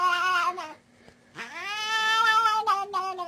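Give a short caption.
A cat yowling in two long, drawn-out calls.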